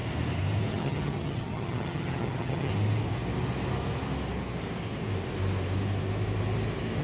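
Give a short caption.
Road traffic rumble, with a low engine hum that swells and fades several times.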